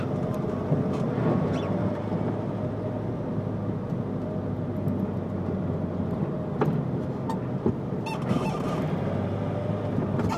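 City road traffic heard from a car: engines running and tyres on the road, with a faint drawn-out whine through most of it and a few sharp clicks in the second half.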